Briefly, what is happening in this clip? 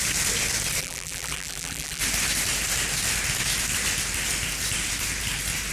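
Congregation applauding.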